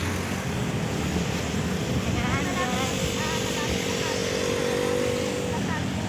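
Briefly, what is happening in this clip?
Motorcycle ride in city traffic: the engine and road noise buried under heavy wind rush on the microphone.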